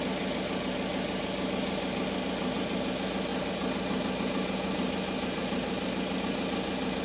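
The boat's generator engine running at a steady speed, a constant even drone.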